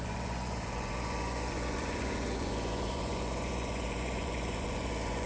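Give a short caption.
Kubota BX2380 subcompact tractor's three-cylinder diesel engine idling steadily.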